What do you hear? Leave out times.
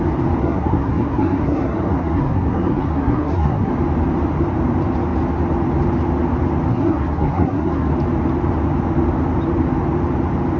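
Steady Boeing 737-800 cabin noise: the constant drone of airflow and the CFM56 jet engines, with a steady low hum beneath it.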